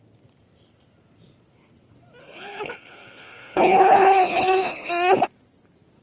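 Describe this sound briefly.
A toddler crying: soft whimpers.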